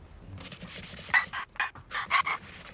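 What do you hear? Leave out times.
120-grit sandpaper rubbed back and forth by hand over a worn wooden cutting board to smooth its rough, cracked surface.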